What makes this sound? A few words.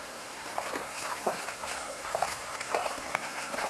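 fish splashing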